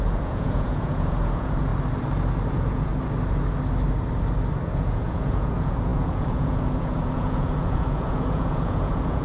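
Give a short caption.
Diesel semi-truck engine idling with a steady low drone, over a haze of road traffic.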